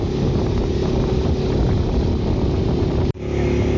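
A small boat's engine running steadily under wind and water noise. The sound breaks off sharply for a moment about three seconds in, then carries on.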